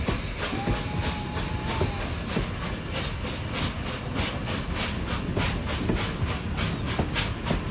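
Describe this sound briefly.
Steam locomotive pulling out of the station.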